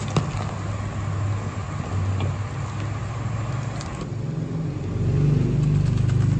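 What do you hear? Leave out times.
A plastic spatula clicks and scrapes in a stainless steel pot of simmering stew.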